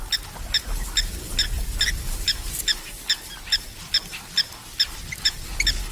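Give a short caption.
A flock of guinea fowl calling.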